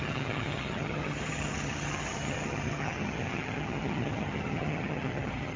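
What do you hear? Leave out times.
Steady city traffic noise from a busy multi-lane avenue.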